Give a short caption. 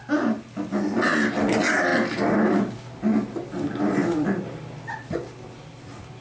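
Young Rhodesian Ridgeback puppies play-fighting.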